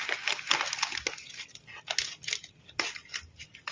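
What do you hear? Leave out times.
Adhesive tape pulled off the roll and torn, with bouquet wrapping paper and clear cellophane crinkling and rustling as they are handled, in irregular bursts.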